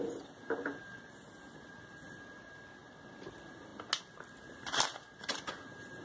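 A few small clicks and taps of handling noise, sharpest and loudest about three and a half to five and a half seconds in, over a faint steady high-pitched hum.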